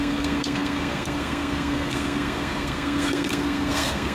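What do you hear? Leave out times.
Steady electric machine hum from a packing machine's measuring-cup filler, with a few sharp metallic clicks as its stainless-steel parts are handled.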